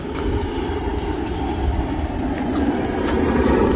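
Handheld butane torch flame blowing steadily onto a charcoal starter briquette in a barbecue grill to light it, growing slightly louder toward the end.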